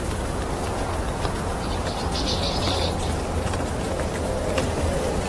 The Lombron farm is a huge gardening farm, producing a gigantic diversity of vegetables. Into the greenhouses, there's a lot of insects, prisonners into the tarpaulins. These insects try to go out, it makes the innumerable poc-poc sounds on the transparent tarpaulins. Outside, swallows wait, and regularly catch every insect going out.
Lombron, France, 14 August 2017, 20:20